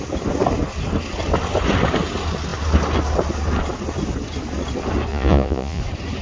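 Wind buffeting the microphone outdoors over choppy water: a gusty low rumble with irregular soft knocks, and one sharper thump about five and a half seconds in.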